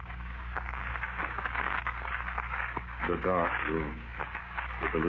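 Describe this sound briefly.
Old radio transcription recording with a steady hiss, frequent crackle and a low hum.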